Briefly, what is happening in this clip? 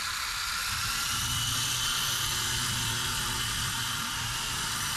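Syma S107G mini RC helicopter's small electric motors and rotors whirring steadily as it hovers close by.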